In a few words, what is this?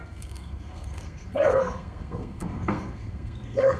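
animal calls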